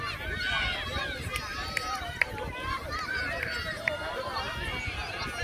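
Several people talking at once, indistinct, over a steady low rumble.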